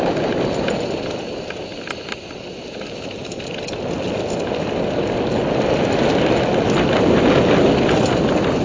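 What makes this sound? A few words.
wind noise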